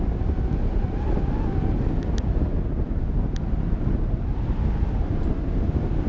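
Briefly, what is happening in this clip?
Steady rush of airflow buffeting the microphone of a camera mounted on a hang glider's frame in flight.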